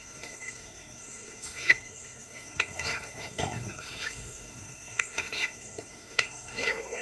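Kitchen knife chopping down through a soft dough log onto a stone countertop, giving a series of sharp, separate taps. Crickets chirp steadily in the background.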